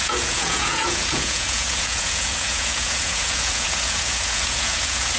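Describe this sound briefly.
Chicken thighs frying on a Blackstone flat-top griddle, a steady sizzling hiss, with a metal spatula clicking and scraping on the steel cooktop a few times.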